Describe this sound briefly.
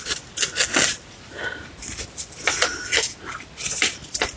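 Paper being worked by hand at its edges to make it look aged: scattered short, crisp rustles and clicks, quiet, with brief pauses between them.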